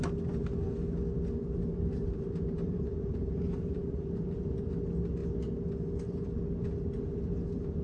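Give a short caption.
Steady low rumble inside the cabin of an Airbus A330-900neo taxiing after landing, with a steady hum over it.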